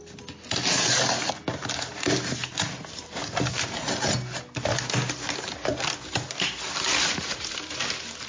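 A cardboard shipping box being opened: a knife slits the packing tape and the flaps are pulled back. It is an irregular run of scrapes, taps and rustles, loudest about a second in.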